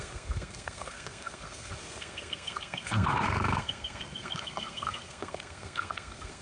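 A horse snorts once about three seconds in, a short, rough, fluttering blow.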